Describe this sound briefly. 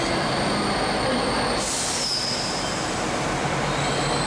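Northern Class 195 diesel multiple unit running into a covered station platform, loud and echoing.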